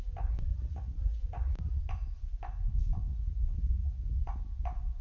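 Metal rod pounding in a small steel cup used as a mortar, about two strikes a second, each a short ringing clink, over a low rumble.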